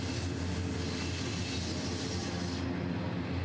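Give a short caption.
Double-stack container well cars of a freight train rolling past on the track, a steady noise of steel wheels on rail.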